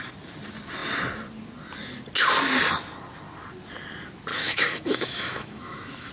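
A person's sudden breathy vocal burst, sneeze-like, about two seconds in, followed by two shorter breathy noises about four and a half seconds in.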